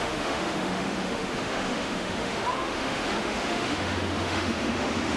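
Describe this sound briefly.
Yamaha outboard motors on center-console boats running at speed, a low engine drone over the steady rushing of wake and surf.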